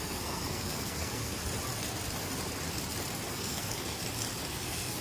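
Rain falling steadily, an even hiss with no separate drops or other sounds standing out.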